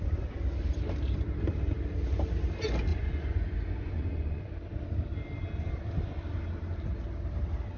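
Scania R truck's diesel engine idling steadily with a low drone, heard from inside the cab. A few short clicks and knocks about a half to three seconds in.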